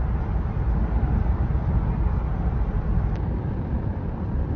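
Steady road noise heard from inside the cabin of a van moving at highway speed: an even low rumble.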